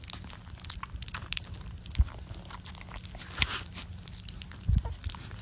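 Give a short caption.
Rottweiler puppies, about three weeks old, nursing on their mother: irregular wet sucking and smacking clicks.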